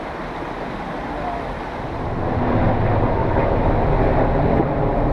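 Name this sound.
stream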